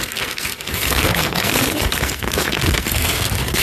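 Plastic wrapping crinkling and rustling irregularly as a packaged bath towel is handled and pulled from a cardboard box.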